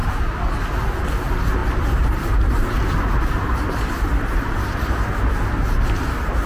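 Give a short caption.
Steady outdoor background noise: a low, uneven rumble with a soft hiss above it, from distant road traffic and wind.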